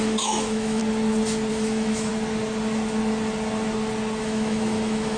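Steady electrical hum made of a low tone and a higher tone held together, with one short noisy burst about half a second in.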